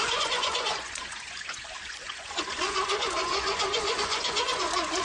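Electric motor and gearbox of an RC 6x6 rock-crawler truck whining, the pitch wavering as it labours over rocks, with a fast ticking over it. It stops for about a second and a half near the middle, then starts again.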